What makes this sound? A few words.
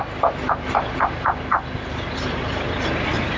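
knocking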